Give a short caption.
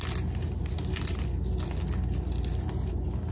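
Chunks of gym chalk crushed and crumbled between bare fingers: irregular dry crunches and crackles with occasional sharp snaps, over a steady low hum.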